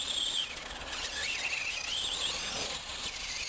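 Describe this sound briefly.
Traxxas Stampede VXL's brushless electric motor whining, its pitch rising and falling with the throttle, over the noise of the tyres churning through snow, heard from a camera riding on the truck.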